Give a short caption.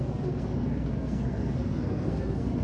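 Steady low mechanical hum of supermarket refrigeration and ventilation, with no clear breaks or impacts.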